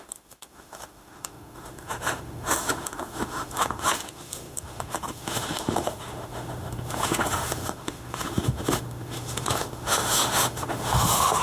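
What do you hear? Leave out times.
Cardboard earbud box being opened by hand: fingernails pick at the flap in scattered small clicks.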